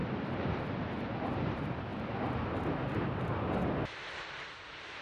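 Explosive volcanic eruption: a loud, continuous rushing blast as gas, ash and glowing lava fragments jet from the vent. About four seconds in it cuts off abruptly, leaving a fainter rushing noise that fades.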